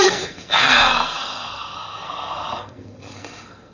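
A man's long, heavy sigh about a second in, fading out gradually, after the last moment of a held sung note is cut off abruptly.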